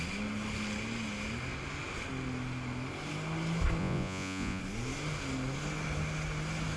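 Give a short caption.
Jet ski (personal watercraft) engine running under way, its pitch rising and falling and dipping sharply a few times as the throttle eases off and comes back on, over a constant hiss of wind and spray and a steady high whine.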